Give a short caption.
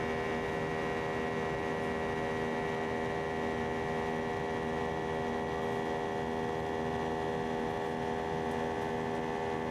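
Steady cabin drone of an Airbus A320-200 in flight, heard from inside the cabin: engine hum with several steady tones over a rushing airflow noise.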